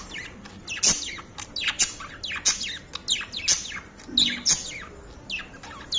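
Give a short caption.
Budgerigars chirping and chattering in rapid bursts of short, high warbling notes while a pair mates on a perch, with louder clusters of chatter coming and going.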